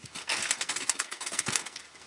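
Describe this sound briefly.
Stainless steel parts of a Montbell Compact Fire Pit clinking, rattling and tapping against each other and against a metal can as the fire pit is emptied of ash and folded up. The clinks come irregularly.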